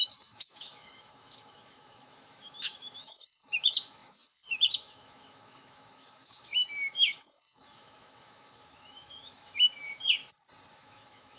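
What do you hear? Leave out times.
Tledekan gunung, a blue flycatcher, singing.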